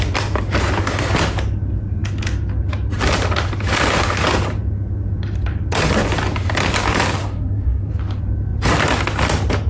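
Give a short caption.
Brown paper bag rustling and crinkling in repeated bursts as food is taken out of it.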